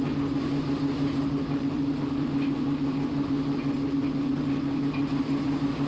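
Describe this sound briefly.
John Deere combine running at a steady, even drone while unloading black beans from its grain tank.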